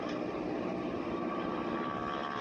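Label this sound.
television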